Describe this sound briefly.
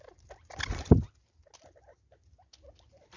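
Natal spurfowl pecking at food in a plastic-bottle feeder on a wooden stump, making runs of soft, rapid taps.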